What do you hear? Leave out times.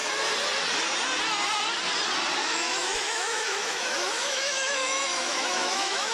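Several 1/8-scale nitro RC buggies' small glow engines running together on track, with overlapping whines that keep rising and falling as each car revs up and backs off.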